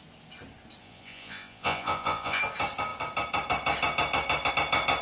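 A utensil beating eggs and sour cream in a glass mixing bowl, clinking rapidly and evenly against the glass about seven or eight times a second, starting about two seconds in.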